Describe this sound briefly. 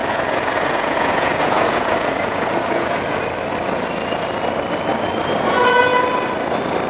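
Northern Ireland Railways CAF C3000 diesel multiple unit running past close by along a curved platform, with steady engine and wheel noise and a thin wheel squeal.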